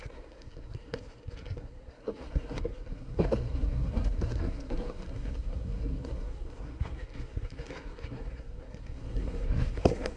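Mountain bike descending rough forest singletrack: tyres crunching over dirt and roots, with rapid clattering knocks from the frame and components over bumps and a steady low rumble. It gets louder about three seconds in, with a sharp hit near the end.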